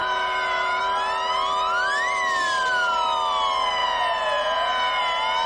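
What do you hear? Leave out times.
Several fire engine sirens sounding together and overlapping. Fast yelping warbles run through the first part.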